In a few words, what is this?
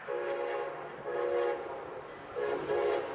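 train horn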